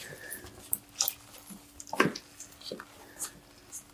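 Scattered light clicks and rustles of handling as a tripwire cord is unwound from an airsoft hand grenade, with a faint steady hum underneath.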